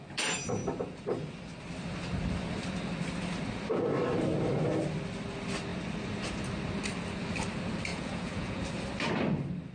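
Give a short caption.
Hammer blows on metal.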